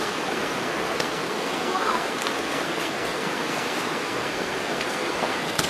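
Creek water rushing steadily over a rocky bed, with a few faint clicks near the end.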